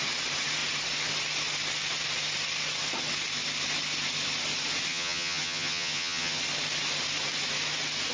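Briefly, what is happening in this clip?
Automatic orbital tube-cutting and countersinking machine running steadily on copper tube.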